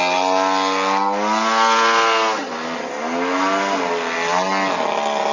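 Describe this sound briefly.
Gasoline engine of a Hangar 9 Cap 232 80-inch RC aerobatic plane in flight.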